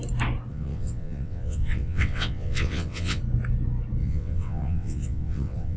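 Scattered short clicks from a computer mouse and keyboard, irregularly spaced, over a steady low hum.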